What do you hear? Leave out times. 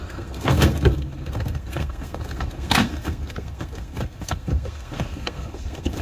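A Toyota Alphard/Vellfire 20-series third-row seat being worked loose and lifted out of its floor rails: irregular clunks and knocks of the seat frame and mechanism, with rustling and shuffling between them.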